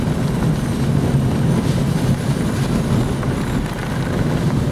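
Hurricane eyewall wind buffeting the microphone: a steady low roar, with a thin high whistle wavering above it.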